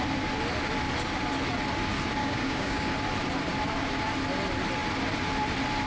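Cabin noise of a Boeing 787 airliner on its landing approach: a steady roar of engines and rushing air, with a thin steady whine held above it.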